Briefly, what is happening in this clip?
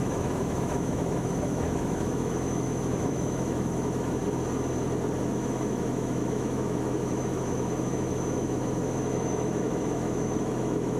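Electric motor and propeller of a Phoenix motorglider running under power, with rushing propeller and air noise.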